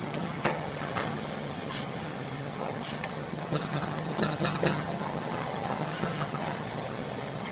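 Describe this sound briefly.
Irregular sharp knocks of hammer or mallet blows on wood, some single and some in quick clusters, over a steady workshop background.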